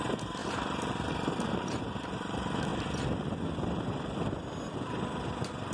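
Motorized bicycle's small engine running steadily while riding, mixed with dense rushing wind noise on the microphone.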